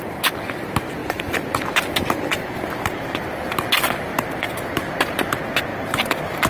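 Soccer ball being juggled: a string of sharp, irregular taps, about three a second, as it is struck with the foot and knee.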